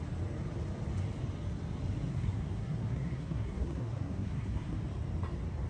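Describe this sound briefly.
Steady low rumble of street traffic, with a few light clinks of metal ladles and pots.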